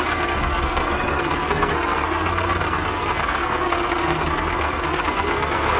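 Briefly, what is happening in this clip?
An engine running steadily at idle, the kind of sound laid on a toy mini tractor.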